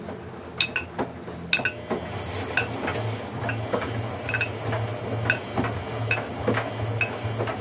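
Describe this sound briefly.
LG front-loading washing machines tumbling a wash load.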